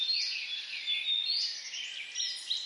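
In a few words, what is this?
birds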